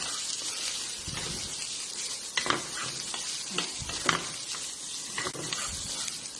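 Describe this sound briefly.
Chicken, onion and carrot sizzling in a nonstick frying pan while a spatula stirs them, with irregular scrapes and knocks of the spatula against the pan.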